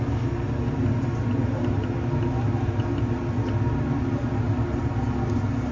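Steady low mechanical hum of laboratory equipment, with a few faint ticks and a sharp click near the end.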